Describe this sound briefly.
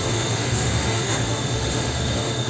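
A machine running steadily, a low hum with a faint high whine over it.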